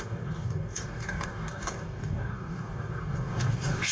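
Scattered light clicks and crinkles of hands handling a phone and a crumpled plastic sheet, with one brief louder rustling scrape about three and a half seconds in.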